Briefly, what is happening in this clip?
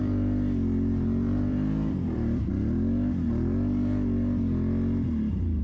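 Can-Am ATV's V-twin engine revving up and down under load in deep snow, the pitch rising and easing off again and again, with brief drops in throttle.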